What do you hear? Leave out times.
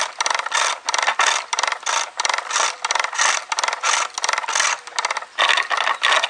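A large gouge cutting a maple blank on a pole lathe as it is roughed round. The cut comes and goes in a fast, even rhythm of short scraping strokes as the work spins back and forth.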